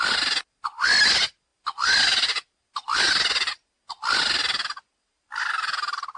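Rüppell's vulture giving a series of harsh, hissing squeals, about one a second, each opening with a short rising note.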